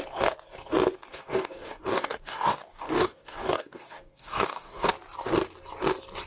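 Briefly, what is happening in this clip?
Close-miked crunching of frozen ice sticks being bitten and chewed.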